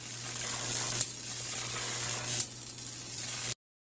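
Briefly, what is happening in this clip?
Jacob's ladder high-voltage arc crackling and buzzing between two diverging wires over a steady low hum.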